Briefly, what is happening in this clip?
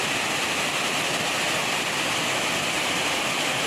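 Waterfall running in a steady, unbroken rush of falling water.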